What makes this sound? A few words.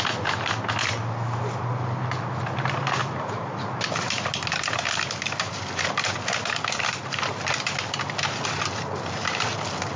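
bottles and cans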